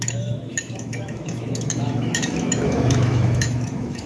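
A metal spoon stirring a wet mixture in a small clear bowl, clinking and scraping against the sides in quick irregular ticks.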